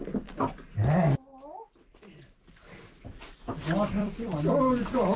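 A short, loud, rough vocal sound about a second in that cuts off abruptly, followed by a quieter stretch and then people talking near the end.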